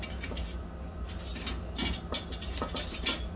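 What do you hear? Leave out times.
Metal kitchen tongs clicking and tapping against a wire rack and plate while fried tortilla chips are moved and arranged: a handful of sharp, irregular clicks over a low steady hum.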